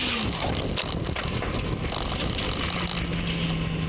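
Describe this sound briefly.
Yamaha YZF-R6 inline-four running at high revs under heavy wind noise at speed.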